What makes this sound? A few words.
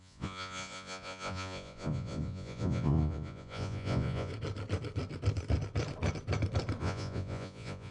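mortar scraping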